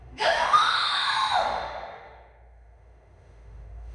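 A young karateka's kiai: one loud shout starting about half a second in and lasting about a second and a half, marking a strike in the kata Gankaku.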